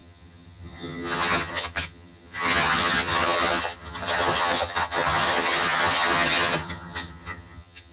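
Clear plastic bag crinkling in bursts for several seconds as it is handled and opened, followed by a few light clicks.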